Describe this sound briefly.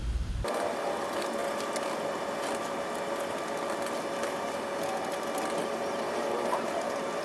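Ratchet wrench clicking in short runs, with scattered sharp tool clicks and knocks, as the carburetor is bolted back onto a Briggs & Stratton lawn mower engine.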